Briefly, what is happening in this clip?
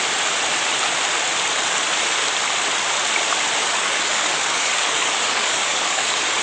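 Small waterfall: water spilling down a stepped rock face in shallow sheets, a steady, close rush and splash that never lets up.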